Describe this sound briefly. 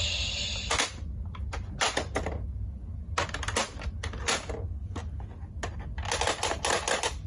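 Scattered sharp clicks and clacks of hard plastic parts and die-cast toy cars being handled on a Tomica toy parking garage playset, some coming in quick runs.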